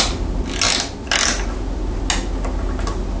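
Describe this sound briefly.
Irregular clicks and short scrapes of a small metal part being fitted by hand onto a circular saw's plastic blade guard.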